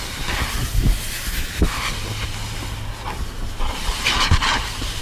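Fingers brushing and rubbing across the paper page of a hardback picture book, soft rustling with one sharp tap about one and a half seconds in.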